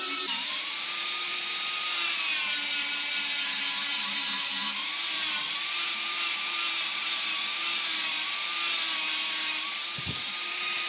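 Angle grinder running with a grinding disc against a steel hammer head: a steady motor whine that dips and recovers in pitch as the disc is pressed on and eased off, over a constant hiss of grinding.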